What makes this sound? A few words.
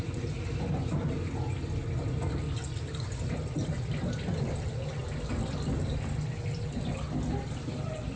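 water tap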